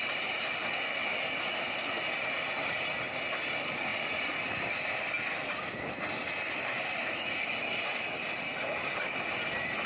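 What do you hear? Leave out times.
Volvo crawler excavators working: diesel engines running under a continuous metallic squealing and clanking from the machines.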